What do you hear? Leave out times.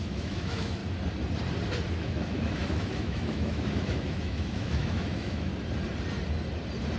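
Covered grain hopper cars of a freight train rolling past at a road crossing: a steady rumble with wheels clacking.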